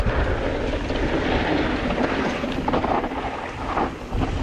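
Wind buffeting the microphone over the rumble of a mountain bike riding a rough trail, with scattered clicks and knocks from the bike and ground.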